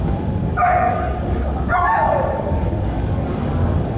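A dog barking twice, about a second apart: a short bark, then a longer one that falls in pitch.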